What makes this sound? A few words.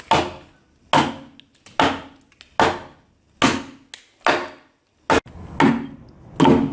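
axe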